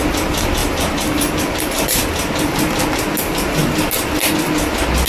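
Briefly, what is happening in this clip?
Fresh rosemary leaves being stripped by hand from their woody sprigs: faint, scattered small clicks and rustles.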